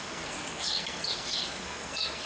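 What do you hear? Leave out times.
Steady rain falling.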